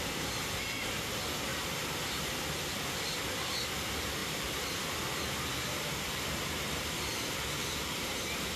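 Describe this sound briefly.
Loud, steady rushing noise with no rhythm or pitch, holding level throughout.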